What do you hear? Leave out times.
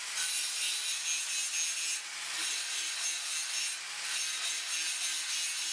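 Angle grinder grinding a damascus steel bar clamped in a vise: a loud, steady, hissing grind over the motor's hum, easing off briefly a few times.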